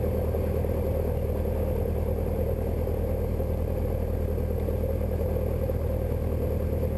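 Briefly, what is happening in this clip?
Robin DR400's piston engine and propeller running at low taxi power, heard inside the cockpit as a steady, even drone.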